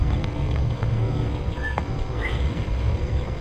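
Woodland background: insects chirping in a quick repeating rhythm over a low steady rumble, with a short bird call and a rising whistle a little past the middle, and a few faint clicks.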